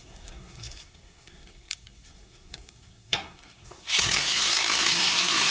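Light clicks and a knock as a galvanized lag bolt is set by hand, then about four seconds in a DeWalt cordless drill starts up with a loud rattling whir, driving the lag bolt through the steel sawmill rail into the wooden beam.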